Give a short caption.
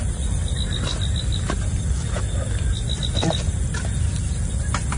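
Outdoor background: a steady low rumble with a few light knocks and rustles scattered through it, and a faint high insect-like trill.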